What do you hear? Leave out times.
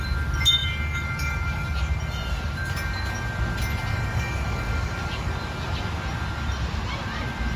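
Wind chimes ringing: several long, overlapping tones at different pitches that come and go, over a steady low rumble.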